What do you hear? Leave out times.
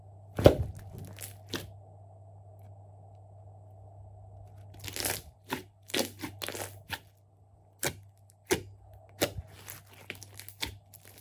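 Glossy slime being squeezed, folded and stretched by hand. It makes quick runs of sharp wet clicks and crackling pops as trapped air bursts, with a few short pauses between handfuls.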